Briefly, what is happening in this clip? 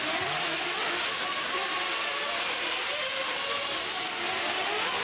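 Several 1/8-scale nitro RC truggy engines running at once, their high buzzing pitch rising and falling over and over as the trucks accelerate and back off around the track.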